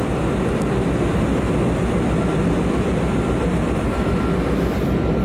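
Steady low rumble of a large cargo ship's engines under way, heard on the open deck, with a faint high tone that comes and goes.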